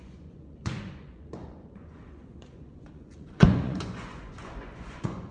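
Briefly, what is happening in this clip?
A football thudding and bouncing on a concrete floor: half a dozen dull thuds that echo around a large barn.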